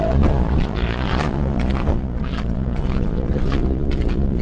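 Boat motor running steadily, with wind noise and scattered short knocks.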